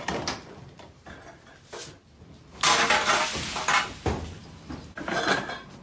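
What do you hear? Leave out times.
Empty aluminium drink cans and plastic bottles clattering and clinking as they are dropped into recycling bins. There are a few rattling spills.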